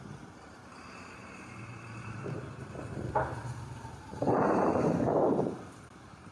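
Motor traffic passing close on the street: an engine grows louder for a couple of seconds, then is loud for about a second past the middle as the vehicle goes by, and falls back to the steady street noise.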